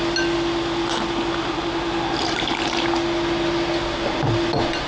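Sipping and slurping udon broth from a ceramic bowl held to the mouth, with a few light clicks of chopsticks against the bowl and a steady hum underneath.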